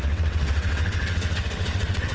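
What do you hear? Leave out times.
Diesel freight locomotive passing close by under load, its engine running with a steady low rumble and a fast, even beat.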